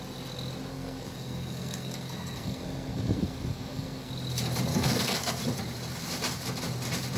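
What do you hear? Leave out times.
JCB mini excavator's diesel engine running under load as the machine works its hydraulics and crawls up onto a flatbed truck, pushing off the ground with its bucket. The engine note rises and falls with the load, and metal clanks and scrapes from the tracks and bucket come in several bunches.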